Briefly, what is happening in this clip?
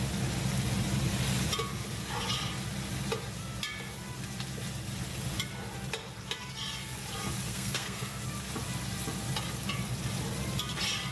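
Meat being stirred in a large cooking pot with a metal ladle: intermittent scrapes and clinks of the utensil against the pot over a steady frying sizzle, with a continuous low hum underneath.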